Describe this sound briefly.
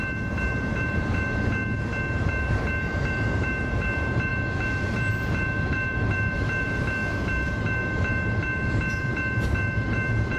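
Double-stack intermodal container train's well cars rolling past: a steady rumble of wheels on rail, with a steady high-pitched squeal held over it.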